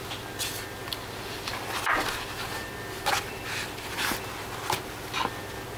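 A toddler's hands turning and patting the pages of a large picture book: a string of short paper taps and rustles, the loudest about two seconds in.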